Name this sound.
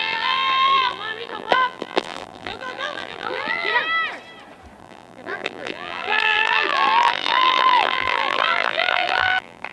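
cheering voices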